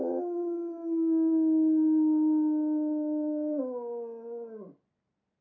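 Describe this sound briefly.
A dog howling in answer to coyotes.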